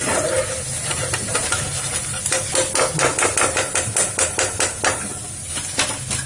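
Metal slotted skimmer clicking against a frying pan in a quick run of light taps, about five or six a second for a couple of seconds, while fried veg Manchurian balls are lifted out of the oil.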